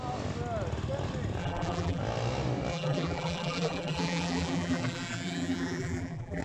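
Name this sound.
motorcycle engine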